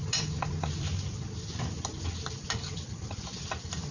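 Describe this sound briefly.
Metal spoon stirring and scraping dry seasoned flour on a ceramic plate, with irregular clicks as the spoon knocks against the plate.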